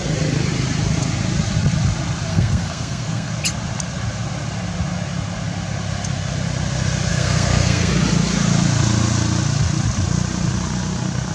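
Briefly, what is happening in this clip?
Low, steady rumble of motor-vehicle traffic.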